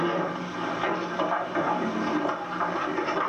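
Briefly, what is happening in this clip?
Several people's voices talking over one another in a classroom, a muddled murmur with no clear words, over a steady low hum.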